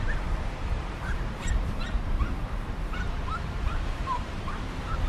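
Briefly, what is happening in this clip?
Wind buffeting the microphone in a low rumble.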